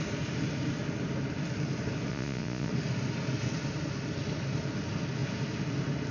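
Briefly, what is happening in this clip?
Z Grills pellet grill's fan motor running with a steady hum.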